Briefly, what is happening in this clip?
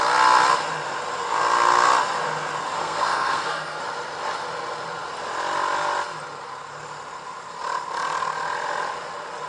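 Dirt bike engine on the move, the throttle opening and easing off again and again, with the bike's rattle over the rough sandy track.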